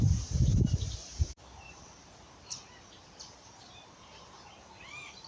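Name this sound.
wind, birds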